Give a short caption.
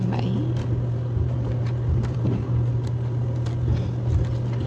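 Bingo hall room sound between number calls: a steady low hum with faint background chatter and a few scattered clicks.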